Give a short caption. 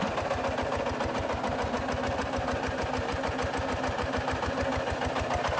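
Kubota RT 140 DI walking tractor's single-cylinder diesel engine running steadily under load as the tractor is driven through dry field soil, a continuous even chug of firing pulses.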